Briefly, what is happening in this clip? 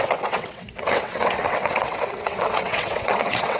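Plastic toy dump truck pushed by hand over gravel and dirt, its plastic wheels and body crunching and rattling on the stones in a stream of small clicks.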